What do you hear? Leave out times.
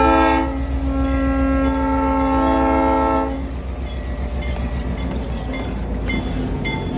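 Approaching diesel locomotive sounding its multi-tone air horn in four blasts, long, long, short, long, the pattern sounded for a grade crossing, over the steady low rumble of its engine.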